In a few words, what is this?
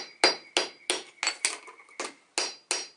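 hammer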